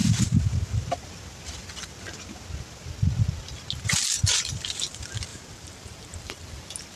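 Footsteps in rubber boots crunching on dry leaf litter, faint and intermittent, with one sharp click about two-thirds of the way through.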